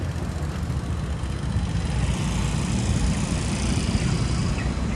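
Steady low rumble of engines on a city street: motor scooters and cars idling and passing.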